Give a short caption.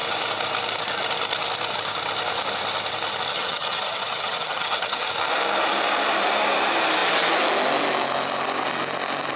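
Top Fuel dragster's supercharged nitromethane V8 idling with a loud, steady, rough rumble.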